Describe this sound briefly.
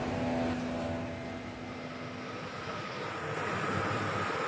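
Steady mechanical hum and hiss.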